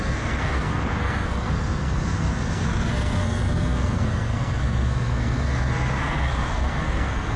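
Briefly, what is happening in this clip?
Road traffic noise with a heavy low rumble and wind on the microphone, picked up by a camera mounted outside a car idling in traffic.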